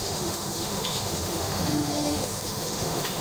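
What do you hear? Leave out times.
Oil sizzling steadily in a hot frying pan as eggplant rings fry.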